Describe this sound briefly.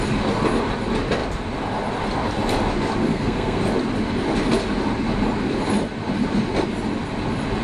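SU42 diesel locomotive running at speed, heard from inside the cab: a steady engine and running-gear drone, with the wheels clicking over rail joints now and then.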